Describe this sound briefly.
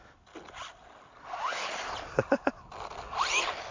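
WLtoys 124017 V2 brushless RC buggy running on tarmac.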